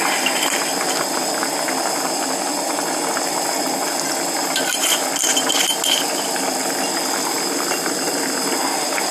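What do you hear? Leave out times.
Rice and broth simmering in a small hammered aluminium saucepan, a steady bubbling, with a few light clicks and taps scattered through it.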